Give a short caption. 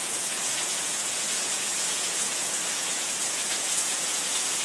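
Heavy rain coming straight down onto a wet concrete patio and lawn: a steady, even hiss of falling rain.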